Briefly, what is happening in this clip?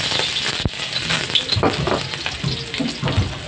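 Sliced red onion sizzling in hot cooking oil in a wok.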